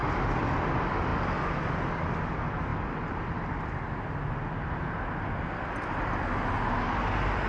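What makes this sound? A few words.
road traffic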